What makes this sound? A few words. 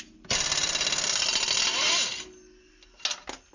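impact wrench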